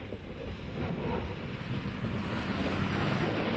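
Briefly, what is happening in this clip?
John Deere 6530 tractor's diesel engine running as the tractor drives past pushing a front-mounted snow plough blade, with the rushing noise of snow being shoved aside swelling and fading as it passes.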